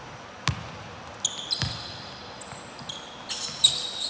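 A basketball being dribbled on a hardwood court, two heavy bounces about a second apart, then sneakers squeaking on the floor in short high chirps during the second half.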